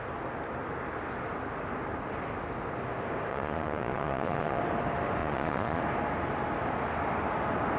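Jet airliner's engines: a steady roar that slowly grows louder as the plane approaches, with a whine coming in about halfway through.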